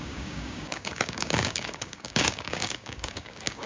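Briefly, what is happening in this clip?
Plastic salad bag crinkling as it is handled and the greens are tipped out.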